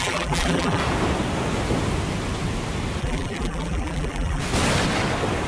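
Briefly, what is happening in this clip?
Thunderstorm: a steady hiss of heavy rain with thunder cracking and rumbling several times, the cracks short and sharp, the rumbles swelling and fading.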